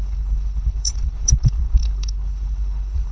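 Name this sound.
computer keyboard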